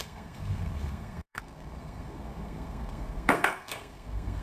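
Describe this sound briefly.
Light clinks and knocks of a cup being handled.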